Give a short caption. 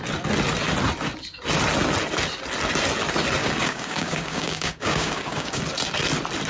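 Plastic wrapping crinkling and rustling as it is handled, while a handbag is slipped back into its plastic bag.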